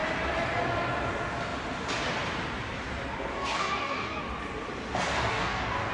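Four hard cracks and thuds of hockey sticks, puck and players hitting the rink boards, about a second and a half apart, each echoing around the ice arena.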